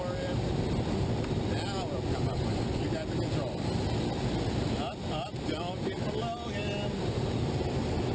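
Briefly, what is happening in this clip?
Glider on aerotow: a loud, steady rumble and rush of air in the cockpit as it rolls down a dirt strip and climbs away behind the tow plane.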